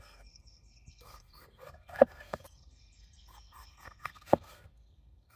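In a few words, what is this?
knife chopping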